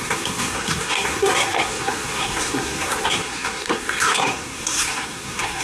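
Metal spatula stirring and scraping chicken curry with potatoes in a metal kadai, in irregular strokes over a sizzle of the frying masala.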